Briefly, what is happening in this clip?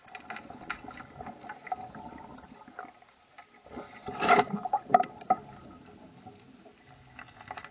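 Underwater bubbling and gurgling from a scuba diver's exhaled breath.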